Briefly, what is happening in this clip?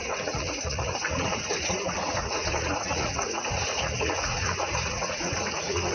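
Chicken deep-frying in a large pot of hot oil: steady sizzling and bubbling.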